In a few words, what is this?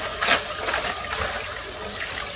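water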